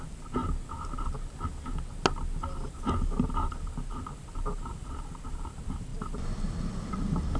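Wind rumbling on a microphone mounted on a hang glider's frame, with scattered light rustles and a few sharp clicks. The rumble grows stronger near the end, once the glider is airborne.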